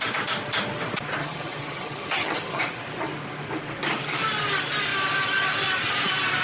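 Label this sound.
marker pen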